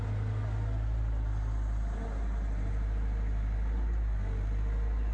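Caterpillar M313C wheeled excavator's diesel engine running loud and steady as the machine digs and loads soil into a dump truck.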